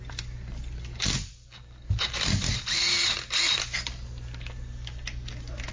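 DeWalt cordless ratchet unscrewing 12 mm bolts from the rear differential mount: a sharp crack about half a second in, then several short runs of the motor whirring with a steady whine.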